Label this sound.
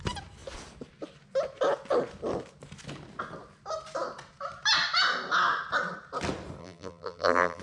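puppy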